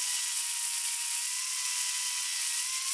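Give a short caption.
Small power sander with a sanding disc grinding the metal body of a pneumatic nailer.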